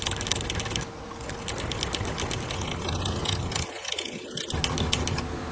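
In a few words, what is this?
lock parts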